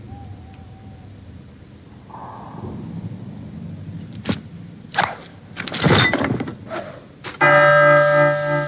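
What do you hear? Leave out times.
A few sharp knocks and clatters.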